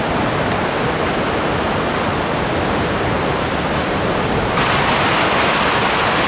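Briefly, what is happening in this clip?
Steady rush of river water flowing over rocks.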